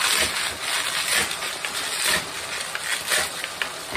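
Chef's knife chopping fresh spinach leaves on a cutting board: about five sharp knocks of the blade on the board, roughly one a second.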